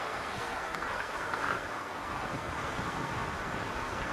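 Steady wind and road noise from a moving motorcycle in traffic, heard from a camera mounted on the motorcycle or on the rider's helmet.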